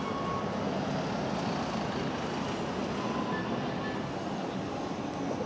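Electric multiple-unit trains moving through the station below, a Class 315 pulling out as a London Overground train pulls in: a steady running noise of wheels on rails.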